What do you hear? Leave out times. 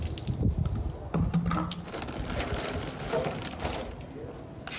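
Liquid poured and dripping into a drinking glass, with knocks and clinks of bottle and glass on a glass tabletop.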